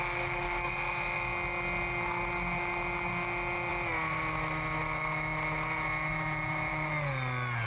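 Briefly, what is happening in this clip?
Electric motor and propeller of an EasyStar RC glider, heard from a camera on the plane.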